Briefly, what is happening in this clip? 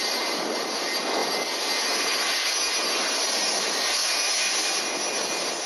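Boeing 757-200's Rolls-Royce RB211 turbofan engines running as the airliner moves along the runway.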